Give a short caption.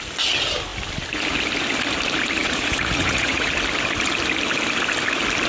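Cornstarch-thickened gravy boiling hard in a large wok, a dense steady bubbling and popping while it thickens.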